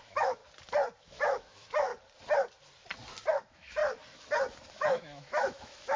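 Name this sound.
dog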